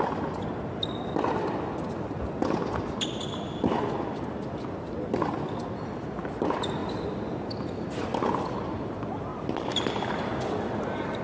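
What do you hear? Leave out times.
Tennis ball being hit back and forth by racquets in a baseline rally on a hard court.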